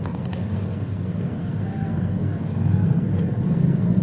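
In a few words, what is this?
candy wrapper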